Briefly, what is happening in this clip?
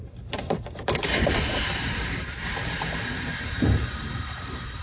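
Small clicks and scrapes of a chrome headlamp switch knob being turned and worked off its metal shaft.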